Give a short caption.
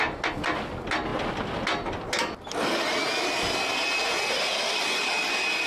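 A series of clicks and knocks.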